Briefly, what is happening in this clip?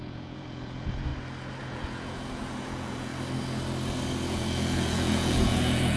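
Beiben 6x4 dump truck's 380 hp diesel engine running steadily.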